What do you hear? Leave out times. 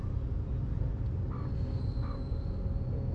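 Outdoor ambience.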